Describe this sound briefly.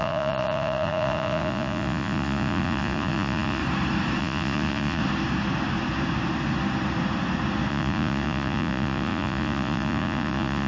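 Boeing 767-300ER jet engines running on the ground: a steady rumble with a whine.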